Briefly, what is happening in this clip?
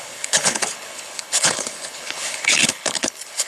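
Footsteps in crampons crunching into firm glacier snow.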